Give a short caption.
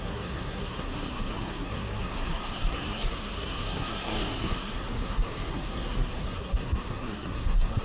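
Sea washing against rocks below, a steady soft hiss with a few faint clicks.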